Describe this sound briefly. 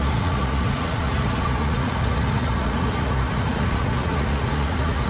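Steady machinery hum of rooftop air-conditioning equipment running nearby: a low rumble with a faint steady whine above it.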